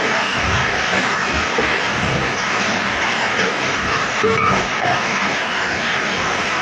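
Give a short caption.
Greens being stirred in an aluminium cooking pot.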